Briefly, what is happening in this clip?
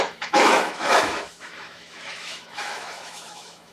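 Cat litter being scooped and scraped.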